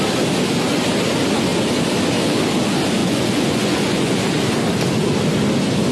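Muddy floodwater rushing through a gravel riverbed: a loud, steady churning of a flash-flood torrent.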